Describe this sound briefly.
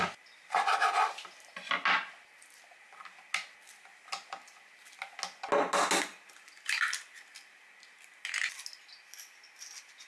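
Kitchen prep sounds.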